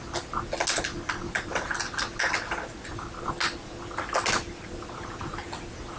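A small packaging wrapper crinkling and crackling as it is torn open and handled by hand, in irregular clicks with a few sharper snaps.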